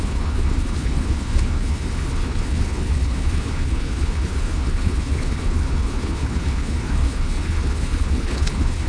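Steady low rumble inside a car's cabin: a taxi's engine and road noise at low speed in traffic.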